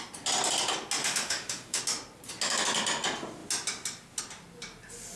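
Ratchet on a leg-split stretching machine being cranked to spread the leg bars wider, the pawl clicking rapidly in several quick runs.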